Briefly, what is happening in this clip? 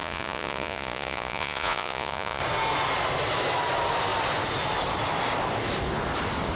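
Twin jet engines of an Airbus A320-family airliner at takeoff power during rotation and initial climb: a loud, steady roar with a whine that falls in pitch as the aircraft passes.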